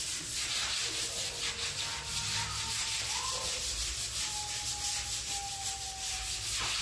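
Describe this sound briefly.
Scrub brush and sponge scrubbing a wet plastic banner spread on a concrete floor, in rapid back-and-forth strokes repeated steadily.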